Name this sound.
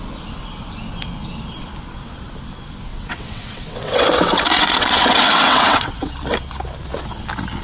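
goat feeding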